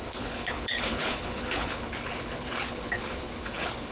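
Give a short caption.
Chopsticks clicking and scraping against the inside of a clay pot as cooked claypot rice is mixed through. The taps are light and irregular, and a few give a short ringing clink.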